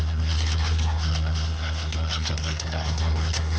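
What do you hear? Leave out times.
Hoofbeats of a ridden horse moving around a soft sand-and-dirt arena, a run of faint dull knocks over a steady low rumble.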